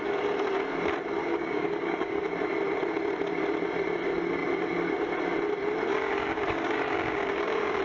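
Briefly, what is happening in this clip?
Volvo 240 estate banger racing car's engine running hard, heard loud from inside the stripped cabin, its revs rising and falling through the corners.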